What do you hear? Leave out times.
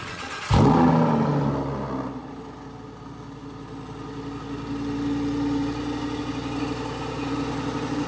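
Lamborghini Huracán Spider's V10 starting.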